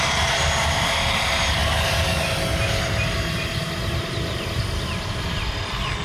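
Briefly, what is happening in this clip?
E-flite F-16 with a 70 mm electric ducted fan flying overhead.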